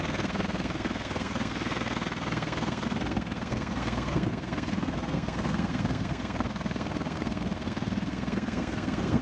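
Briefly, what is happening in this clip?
Several CH-53E Super Stallion heavy-lift helicopters lifting off and climbing away, their three-turbine engines and main rotors making a steady, loud noise.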